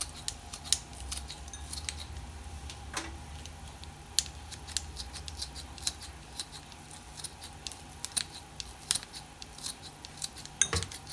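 Kitchen scissors snipping a red chili pepper: a string of short, sharp snips at irregular intervals, over a low steady hum.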